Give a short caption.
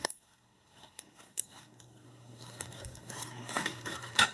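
Blue fishbowl slime being stretched and squished by hand, giving irregular wet clicks, pops and crackles.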